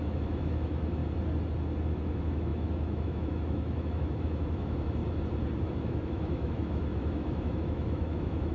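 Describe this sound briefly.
Steady in-flight cabin noise of an Airbus A320 heard inside the cabin at a window seat over the wing: jet engines and airflow making a constant roar with a strong low drone.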